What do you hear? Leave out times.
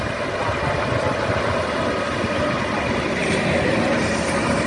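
Electric-locomotive-hauled PKP Intercity passenger coaches rolling past on the rails, a steady rumble of wheels and running gear.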